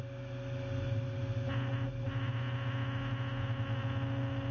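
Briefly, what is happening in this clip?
Stumpmonster tracked stump destroyer (400-plus hp) running as its rotating head planes a Sitka spruce stump into chips.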